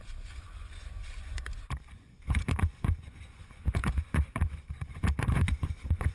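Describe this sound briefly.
Skis running through powder snow and wind buffeting an action camera's microphone, heard as irregular loud bursts of rough noise.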